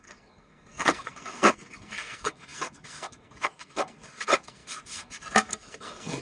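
A hand tool scraping and rubbing cement plaster on a wall in short, irregular strokes, some sharper and louder than others.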